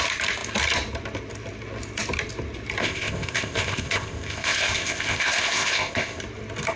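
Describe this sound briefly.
Plastic action-figure packaging being handled: a plastic tray and cardboard box crinkling and clicking in irregular bursts as small accessory hands are pried out.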